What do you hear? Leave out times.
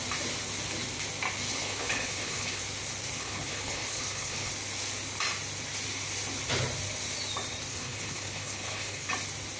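Chopped vegetables sizzling in oil in a frying pan, with a spoon scraping and clicking against the pan as they are stirred.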